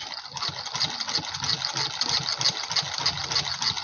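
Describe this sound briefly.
3D-printed plastic steam engine turned over by hand at its flywheel, driving a small dynamo through a rubber-band belt.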